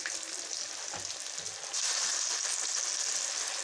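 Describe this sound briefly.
Potato fritters in gram-flour batter deep-frying in hot oil in an aluminium kadai: a faint, steady sizzle.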